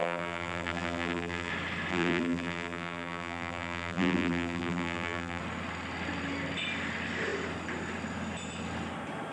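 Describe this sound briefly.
Wood lathe running while a hand-held turning chisel cuts into a large spinning wooden blank. The cutting makes a steady rough scraping hiss over the hum of the lathe's electric motor, with a few short louder bites of the tool.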